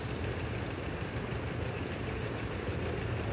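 Prawn-pond paddlewheel aerators running, a steady low machine hum with a faint wash of churned water and air above it.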